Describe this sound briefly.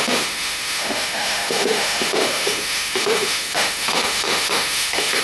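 Spoon scraping and knocking inside a plastic blender jar as thick, stiff blended soap paste is scooped out and dropped into plastic tubs.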